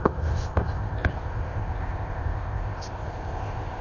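Steady low outdoor background noise with no distinct source, broken by a few faint clicks in the first second and a half.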